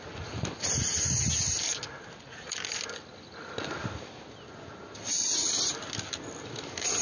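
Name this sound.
spray paint can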